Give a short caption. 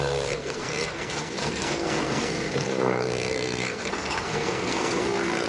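Car and motorcycle engines running hard as they circle the wooden wall of a well-of-death drum. Several engines overlap, their pitch rising and falling without a break as each vehicle sweeps round.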